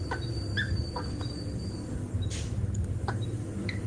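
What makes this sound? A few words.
monkey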